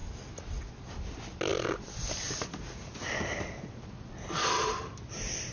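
A man breathing hard with effort while pushing up into and holding a gymnastic bridge. There is one loud, forceful breath about two seconds in, then four softer breaths about a second apart.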